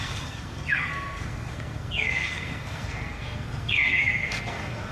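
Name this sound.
animal call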